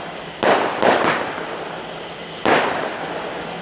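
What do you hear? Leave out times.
Aerial fireworks bursting.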